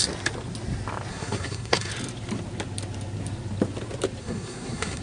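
Scattered light clicks and knocks from rod-and-reel handling over a steady low hum, heard from the boat while a big fish is being played on heavy tackle.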